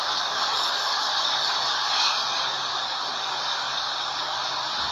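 DB Class 212 diesel-hydraulic locomotive running past, a steady rushing engine and running noise with a faint low hum underneath.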